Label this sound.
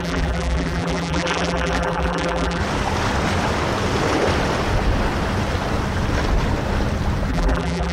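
waves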